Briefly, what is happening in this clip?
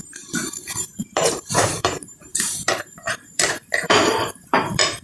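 Spatula scraping and knocking against a pan while stirring vegetables in sauce.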